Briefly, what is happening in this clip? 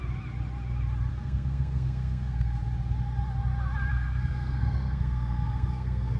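Car engine running at idle, a steady deep rumble throughout.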